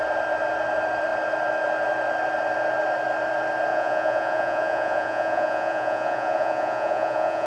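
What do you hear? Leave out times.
Stampin' Up! embossing heat tool running steadily, a constant blowing with a steady whine, heating black embossing powder on a stamped card to melt it.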